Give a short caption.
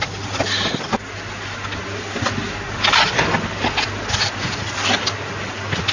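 Soft, scattered clicks and taps from a hand working a laptop's touchpad and keys.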